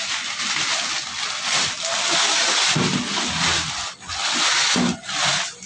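Plastic shipping wrap and a plastic bag rustling and crinkling as they are pulled and torn off a cardboard box. There are two dull knocks from the box being handled, about two and a half and four and a half seconds in.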